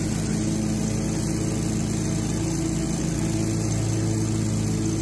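Toro ProLine 60-inch mower's engine running at a constant speed with its leaf-blower attachment engaged, a loud, steady drone.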